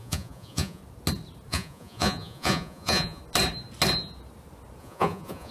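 Hammer blows with a metallic ring, about two a second: nine strikes growing louder, then one more after a pause of about a second.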